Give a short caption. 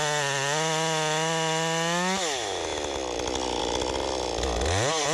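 Ported Husqvarna 550 XP hybrid two-stroke chainsaw at full throttle, cross-cutting a thick log with a rough new chain.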